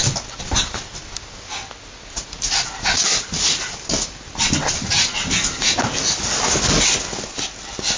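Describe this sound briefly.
A Shih Tzu panting hard while it plays with a rubber balloon, with scattered short knocks and rubs as it bats and bites the balloon.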